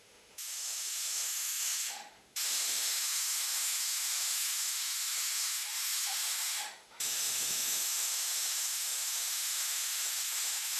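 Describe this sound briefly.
Pressure cooker whistling: steam hissing hard out of the weight valve on its lid, the sign that the cooker is at full pressure. The hiss comes in about five long stretches, each broken off sharply by a brief silence.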